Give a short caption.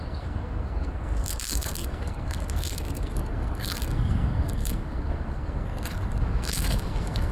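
Paper food wrapper crinkling and crunchy chewing, in scattered small crackles and clicks.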